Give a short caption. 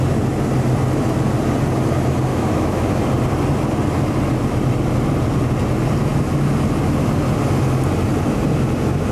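Light single-engine plane's engine and propeller running steadily, heard from inside the cabin on the landing approach.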